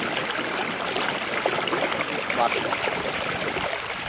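Steady watery rushing noise while a cast net is hauled in by hand through shallow floodwater.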